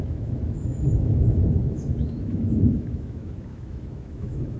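Thunder from a lightning strike about a kilometre away, rolling in a deep rumble that swells about a second in and dies away over the last two seconds. A few short high bird chirps sound above it.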